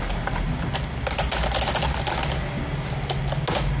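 Typing on a computer keyboard: a quick run of keystrokes lasting about a second, a few scattered key taps, then one sharper, louder click near the end.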